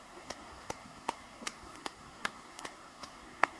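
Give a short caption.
Squid on skewers grilling over hot coals: a faint steady sizzling hiss.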